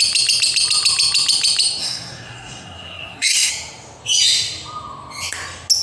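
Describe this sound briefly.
Fischer's lovebird giving its long 'ngekek' chatter, a very fast, high rattling trill.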